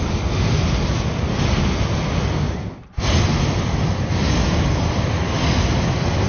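Hot air balloon propane burner firing in two long blasts of about four seconds each, a loud steady rush that starts and stops abruptly with a short break between blasts.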